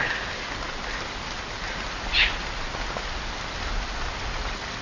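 Light rain falling, a faint steady hiss. A single brief higher-pitched sound stands out about two and a half seconds in.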